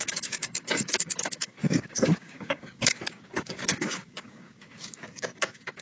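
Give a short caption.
Steel wrench clicking and scraping on the drag link of the steering linkage as it is fitted and worked to turn the adjuster: a run of quick, irregular metal clicks.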